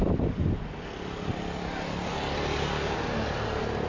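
Rolls-Royce Trent 7000 engines of a Lion Air Airbus A330-900 at taxi power: a steady low drone that slowly gets louder after about a second.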